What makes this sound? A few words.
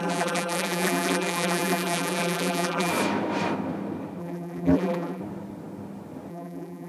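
machine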